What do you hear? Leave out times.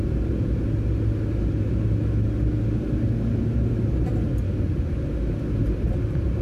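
A car being driven, heard from inside the cabin: a steady low rumble of engine and road noise.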